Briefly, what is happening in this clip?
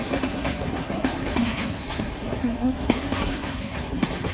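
Express passenger train passing at speed behind an electric locomotive: the steady rushing rumble of the coaches with a rapid clickety-clack of wheels over the rail joints.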